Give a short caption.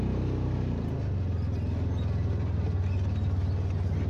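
Side-by-side UTV's engine running as it drives, a steady low drone heard from the seat.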